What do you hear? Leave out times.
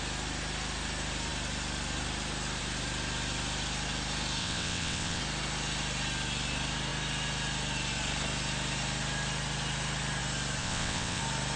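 The gas engine of a Hud-Son Oscar 336 portable bandsaw mill running steadily at working speed while the saw head is pushed along a log.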